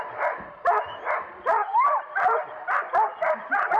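Black shepherd dog barking excitedly in a rapid string of short barks and yelps, about three a second, some rising and falling in pitch, while held back by its harness.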